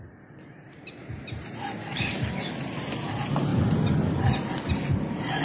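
Footsteps in open slippers scuffing on a paved road, about two steps a second, over noise that grows louder about half a second in.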